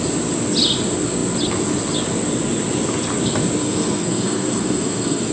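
Steady high-pitched drone of insects in the trees, with a few short bird chirps over it and a faint low hum underneath.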